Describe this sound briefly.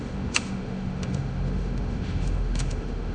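Light metallic clicks and taps of a tractor transmission's sprag clutch being worked by hand onto its splined shaft in the housing.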